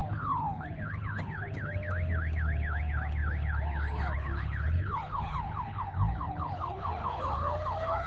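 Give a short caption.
Several vehicle sirens sounding at once, overlapping.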